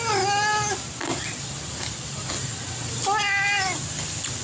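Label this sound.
cat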